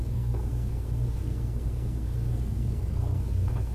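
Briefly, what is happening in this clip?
Steady low mechanical hum at an even pitch, with a few faint, brief sounds over it.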